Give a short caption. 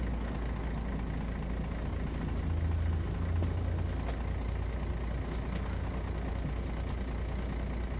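Mercedes-Benz O 405 G articulated bus's six-cylinder diesel engine idling steadily.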